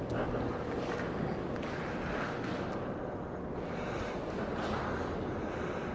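Low steady room noise with a few faint soft taps of footsteps as someone walks through a gallery.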